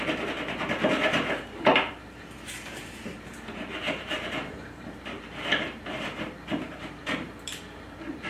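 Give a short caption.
Irregular scraping and rubbing strokes with small knocks, as a small object is worked by hand against a wooden tabletop.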